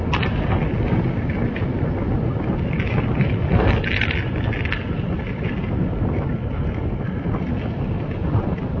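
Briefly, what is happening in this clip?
Wind buffeting the microphone and a steady road rumble from riding along a winding road, with no clear engine note.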